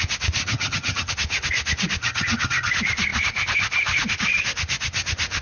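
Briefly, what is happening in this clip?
Hands massaging a person's bare back close to the microphone: quick, even rubbing strokes of palms over skin. Two short sounds that glide in pitch break in.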